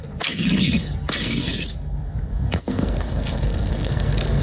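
A firecracker going off on frozen pond ice and blasting a hole through it: three sharp cracks in the first three seconds, the first two each followed by a brief hiss, then a steady low rumble.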